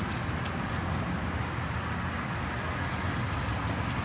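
Crickets chirping in a steady high trill, with faint scattered ticks.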